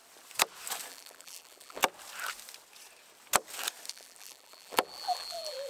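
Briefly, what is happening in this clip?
Axe chopping into a green poplar log to cut a notch.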